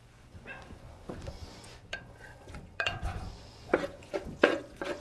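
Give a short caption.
Wooden spoon scraping sausage pieces off a plate into a large pot of frying meat and stirring them in: irregular scrapes and knocks of spoon on plate and pot.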